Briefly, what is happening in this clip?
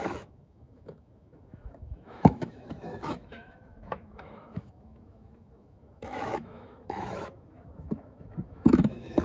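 Steel brick trowel scraping mortar in short strokes, with a few sharp knocks.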